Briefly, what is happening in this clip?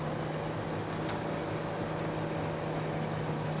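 Car engine running at a steady low speed with tyre noise on a rough unpaved road, heard from inside the cabin. A few brief sharp clicks sound over it.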